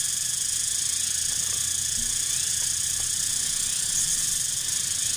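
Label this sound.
ferro rod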